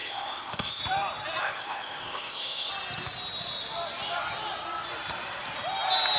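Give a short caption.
Indoor volleyball match in a large, echoing hall: a steady din of many voices and players calling out, with sharp ball contacts and short high squeaks from the court.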